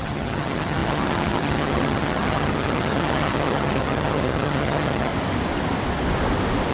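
Shallow stream water flowing steadily over and between rocks, a continuous even rush.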